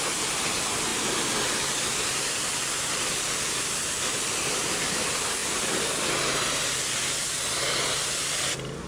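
Low-pressure, high-volume water jet from a cleaning wand spraying onto a flat roof surface, a steady loud hiss. Near the end the spray cuts off suddenly, leaving a quieter steady machine hum.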